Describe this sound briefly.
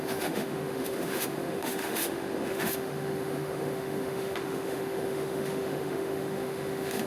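Metal spatulas scraping, chopping and tapping on a stainless-steel rolled-ice-cream cold plate as the frozen mix is spread out, with many irregular sharp clicks over a steady hum.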